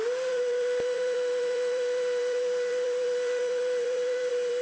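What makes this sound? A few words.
router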